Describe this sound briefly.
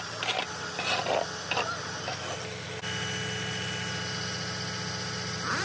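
Truck engine running steadily while it powers a hydraulic grapple loader.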